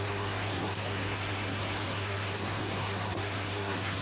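Steady background hiss with a low hum, broken by a few faint ticks as small scissors snip around the base of a leather coral, one tick with a small knock a little past three seconds in.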